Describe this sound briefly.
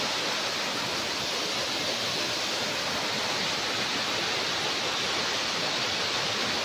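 Waterfall rushing steadily, several streams falling over a rock face into a pool.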